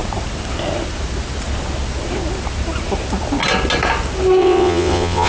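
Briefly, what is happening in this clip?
Chickens foraging.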